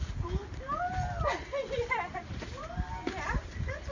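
Indistinct voices of people talking, with footsteps thudding on stone stairs underneath.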